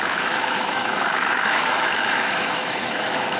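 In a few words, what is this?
helicopter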